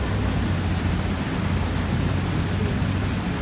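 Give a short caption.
Steady low rumble and wash of outdoor noise: wind on the microphone over idling emergency vehicles and traffic on a wet street, with no sudden events.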